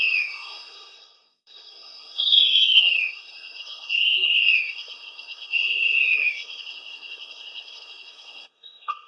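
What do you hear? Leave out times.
Wild birds calling.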